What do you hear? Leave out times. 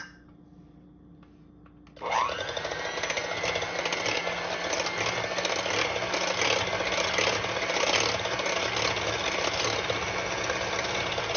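Electric hand mixer whisking egg whites in a glass bowl.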